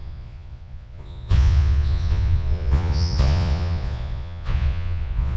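Basketball bouncing on a hardwood gym floor during play, several irregular dribble thuds starting about one and a half seconds in, with a short high squeak of sneakers on the floor.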